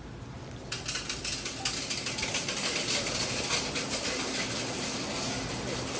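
Supermarket background noise: a low steady hum, joined about half a second in by a denser clatter of small clicks and knocks.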